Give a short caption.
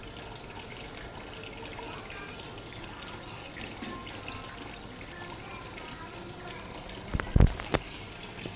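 Water trickling steadily in a home goldfish aquarium.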